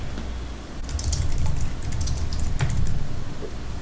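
Typing on a computer keyboard: a quick run of keystrokes from about one to three seconds in.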